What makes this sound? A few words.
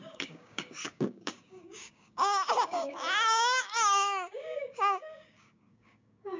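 baby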